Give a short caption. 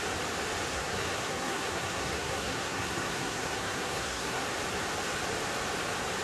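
Tall cascading waterfall, partly encased in ice, pouring down a rock face: a steady, unbroken rushing of falling water.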